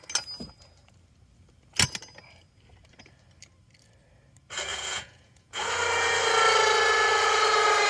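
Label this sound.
electric hoist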